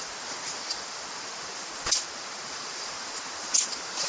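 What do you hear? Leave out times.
Hammock fabric rustling faintly as it is handled and stuffed into a stuff sack, with two sharp clicks.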